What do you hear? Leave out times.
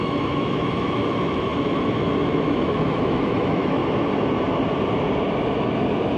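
CAF S8000 Madrid Metro train pulling out of an underground station: steady running noise with several constant whining tones from its electrics.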